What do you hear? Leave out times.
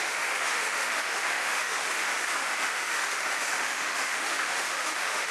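Audience applauding, a long steady round of clapping that holds at the same level throughout.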